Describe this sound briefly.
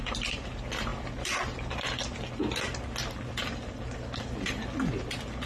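Metal ladle stirring mussels in broth in a metal pan, with short, irregular clinks of the ladle against the shells and the pan.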